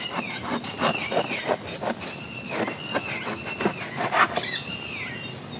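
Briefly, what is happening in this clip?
Large knife slicing and paring the rind off a raw jackfruit on a wooden chopping board: many short cutting strokes and knocks on the board, with rubbing and scraping between them.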